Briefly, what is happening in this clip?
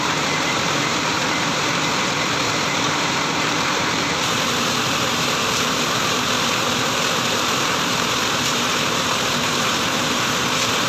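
Truck-mounted mobile crane's diesel engine running steadily as it powers the hoist holding a heavy steel section, a constant engine noise with no change in speed.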